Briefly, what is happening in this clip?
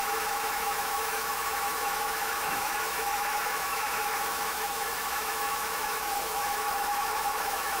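Roland CAMM-1 GS-24 vinyl cutter cutting a design: a faint, steady whine of several tones from its motors as the blade carriage and the material move back and forth, swelling and fading a little.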